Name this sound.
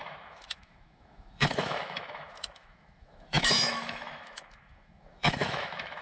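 revolver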